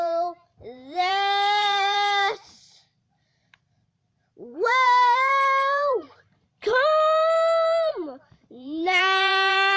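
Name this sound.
child singing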